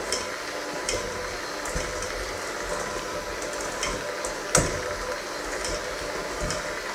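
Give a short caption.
Electric hand mixer running steadily.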